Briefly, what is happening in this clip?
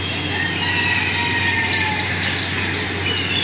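A bird calling: two long, drawn-out calls that glide in pitch.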